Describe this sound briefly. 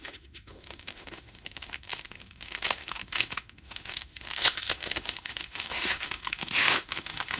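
Crinkling and tearing of a trading-card pack's wrapper while the cards are handled.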